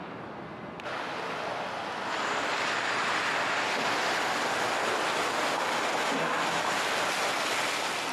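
Street traffic noise: a vehicle passing, its road hiss swelling over a few seconds and fading near the end.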